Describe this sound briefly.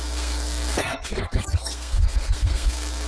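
Steady electrical mains hum in the sound system, slowly growing louder, with several clusters of low thuds like handling bumps.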